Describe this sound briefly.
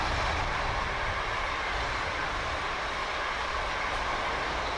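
A South Western Railway third-rail electric multiple unit passing through the station, steel wheels running on the rails. A thin steady whine comes first.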